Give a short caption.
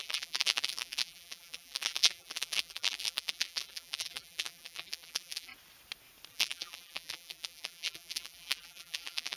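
Fire of split green western red cedar heartwood crackling with dense, irregular sharp pops that come in waves of heavier crackling.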